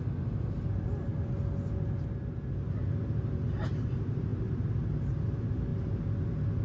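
Steady low rumble of airflow and engines inside the cabin of an Airbus A220-300 airliner, with its Pratt & Whitney PW1500G geared turbofans, during the descent to land. A faint steady whine sits over it, and there is a single click about three and a half seconds in.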